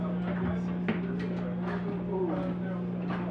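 Several people talking at once in a confined space over a steady low hum, with one sharp knock about half a second in.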